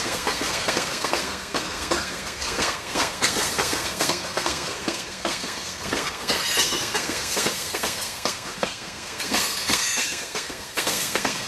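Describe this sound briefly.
Steel wheels of loaded-train coal cars rolling past close by: a steady rumble with rapid clickety-clack as the wheels cross rail joints, and brief high wheel squeals now and then.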